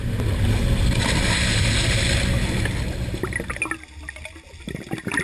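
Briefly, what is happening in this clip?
Live camera sound from a dive boat.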